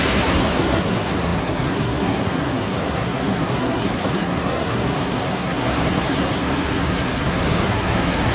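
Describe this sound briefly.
Ocean surf: waves breaking and washing in over the shallows as a steady rush of noise, swelling now and then as a wave breaks.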